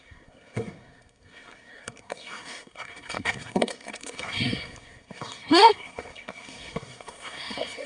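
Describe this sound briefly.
Rustling and clicks of a phone being handled and carried in the mouth.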